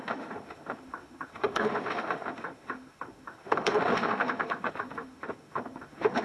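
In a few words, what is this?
lawn mower engine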